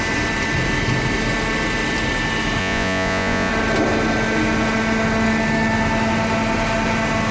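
Hydraulic cardboard baler's power unit running: a steady machine hum with a few constant whining tones over it.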